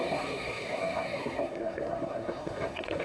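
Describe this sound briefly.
Scuba diver breathing underwater through a regulator.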